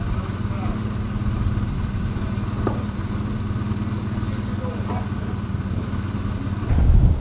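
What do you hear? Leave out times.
A steady low engine hum, with faint voices and a few sharp knocks.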